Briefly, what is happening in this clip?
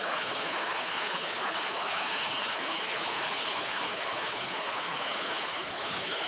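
Jet airliner engines running, a loud steady rush from airliners taxiing and landing close by.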